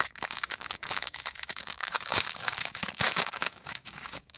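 Plastic foil wrapper of a 2011-12 NBA Hoops trading-card pack being torn open and crinkled in the hands: a dense crackling that dies away about four and a half seconds in.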